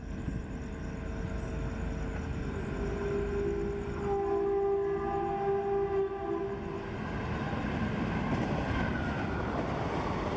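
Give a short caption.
Horn of an Indian Railways electric locomotive sounding as an express train approaches.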